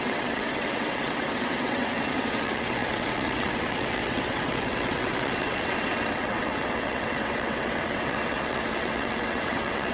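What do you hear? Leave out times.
Cummins ISX15 inline-six diesel engine running steadily on an engine stand during a test run, with a high steady whine over the engine note.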